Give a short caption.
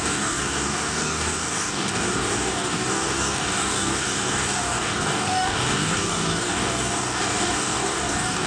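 Small engines of a 1970s Sears riding mower and a Polaris 250 ATV running together, hitched for a pulling contest.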